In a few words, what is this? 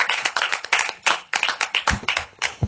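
applause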